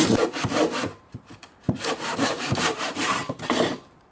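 Handsaw cutting through a softwood bottom plate of a timber wall frame with quick back-and-forth rasping strokes. The strokes pause briefly about a second in, start again, and stop about half a second before the end.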